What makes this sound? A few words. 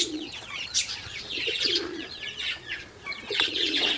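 pigeon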